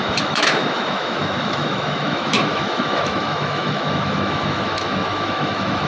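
Split air conditioner's outdoor condensing unit running steadily with a low hum, its control board bypassed so the contactor is wired direct, and the system now cooling. A faint whine comes in about halfway, and a few sharp clicks of a screwdriver and cover panel being handled sound over it.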